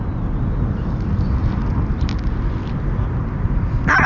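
Steady low rumble of street traffic, with one short, loud call about four seconds in.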